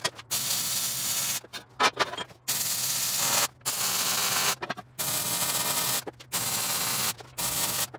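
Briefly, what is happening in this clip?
Miller 252 MIG welder welding a steel rectangular-tube frame.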